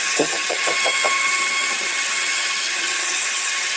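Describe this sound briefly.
CNC router spindle running at high speed while its bit carves a relief pattern into a wooden panel: a steady high hiss with a whine that comes and goes, and short rasps now and then as the cutter bites into the wood.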